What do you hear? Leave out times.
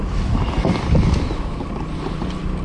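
Scattered sharp clicks and light knocks with some scraping on a plastic kayak as a freshly killed catfish and gear are handled, over a low steady hum.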